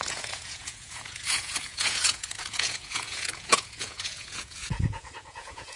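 Footsteps crunching and rustling through dry leaf litter, twigs and undergrowth: irregular crackles and snaps, with a dull bump about five seconds in.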